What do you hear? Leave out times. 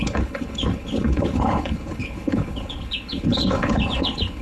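Chicks and turkey poults peeping softly in short, high, scattered cheeps.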